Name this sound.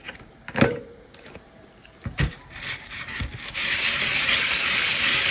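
desk vacuum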